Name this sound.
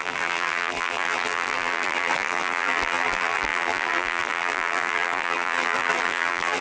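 applause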